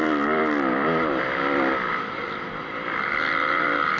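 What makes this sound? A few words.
motocross bike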